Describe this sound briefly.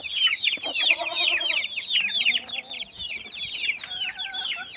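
A flock of young chicks peeping rapidly and continuously, high-pitched and down-slurred.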